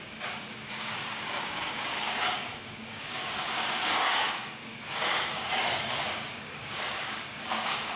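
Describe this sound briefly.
Utility knife drawn through a Styrofoam sheet along a steel ruler: a scratchy, rasping cut in several strokes.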